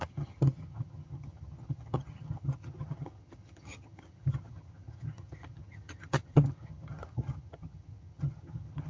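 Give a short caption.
Irregular plastic clicks, taps and knocks from a Hantek 2D72 handheld oscilloscope's case being handled and fitted back together, with a few sharper knocks as it is set down and turned over. A faint low hum runs underneath.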